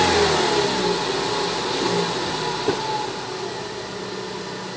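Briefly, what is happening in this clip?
Ford Focus 2.0-litre four-cylinder engine being blipped with a larger 2.3L EcoBoost throttle body fitted.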